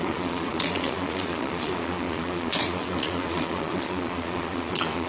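Close-up eating sounds of a person eating rice and papad by hand: a few short sharp clicks and crackles, the loudest about three seconds in and a longer crackle near the end, over a low steady hum.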